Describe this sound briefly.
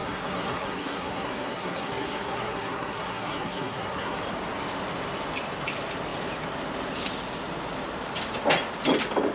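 Diesel engines of a tracked excavator and a low-loader lorry running steadily.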